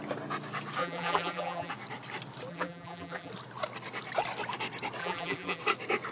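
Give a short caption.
Bernese mountain dog panting while it swims, quick regular breaths close to the microphone.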